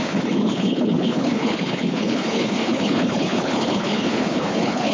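Steady engine and road noise heard from a moving vehicle in traffic.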